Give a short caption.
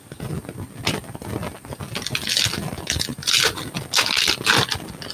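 Foil wrapper of an Upper Deck hockey card pack being torn open and crinkled.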